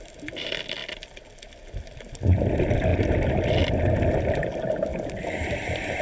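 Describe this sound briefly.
Scuba diver breathing through a regulator underwater.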